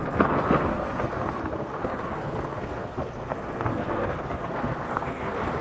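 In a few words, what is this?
wind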